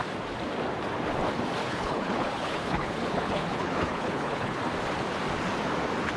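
Fast, shallow mountain stream rushing and splashing over boulders: a steady rush of white water.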